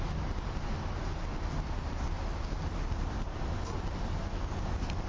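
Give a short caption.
Busy city street traffic heard from above: a steady, loud din of car and taxi engines and tyres with a heavy low rumble.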